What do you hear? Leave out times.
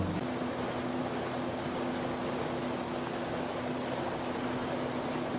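Motorboat engine running steadily beneath wind buffeting the microphone and water rushing past the hull.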